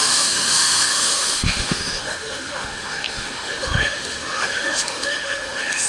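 A person plunging into a swimming pool off the end of a water slide: a loud rushing splash that dies away over about two seconds, with background voices. Two low thumps come about one and a half seconds in and again near four seconds.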